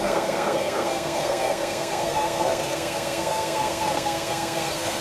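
Steady rush of airflow inside a Stemme S10 motorglider's cockpit in flight, with a steady hum and a variometer's repeating beeps that slowly drift up and down in pitch.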